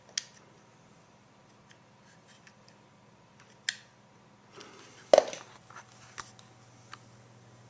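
A few separate sharp clicks and taps over a faint steady hum, the loudest a knock about five seconds in.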